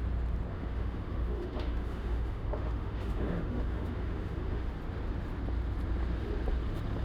Ascolto il tuo cuore, città, I listen to your heart, city, Chapter CXXXII - "Two years after the first soundwalk in the time of COVID19": Soundwalk
"Two years after the first soundwalk in the time of COVID19": Soundwalk
Chapter CLXXXVIII of Ascolto il tuo cuore, città. I listen to your heart, city
Thursday, March 10th, 2022, exactly two years after Chapter I, first soundwalk, during the night of closure by the law of all the public places due to the epidemic of COVID19.
This path is part of a train round trip to Cuneo: I have recorded the walk from my home to Porta Nuova rail station and the start of the train; return is from inside Porta Nuova station back home.
Round trip is the two audio files are joined in a single file separated by a silence of 7 seconds.
first path: beginning at 6:58 a.m. end at 7:19 a.m., duration 20’33”
second path: beginning at 6:41 p.m. end al 6:54 p.m., duration 13’24”
Total duration of recording 34’04”
As binaural recording is suggested headphones listening.
Both paths are associated with synchronized GPS track recorded in the (kmz, kml, gpx) files downloadable here:
first path:
second path: